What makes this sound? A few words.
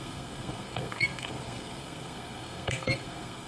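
LCR meter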